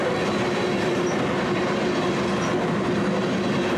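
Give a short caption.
Freight train of covered hopper cars rolling past close by: a steady rumble of steel wheels on rail with clickety-clack over the rail joints and a steady low drone under it.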